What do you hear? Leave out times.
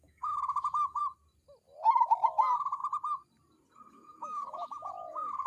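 Crossbred zebra dove (perkutut) cooing.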